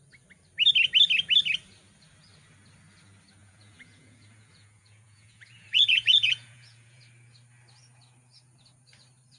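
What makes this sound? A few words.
bulbul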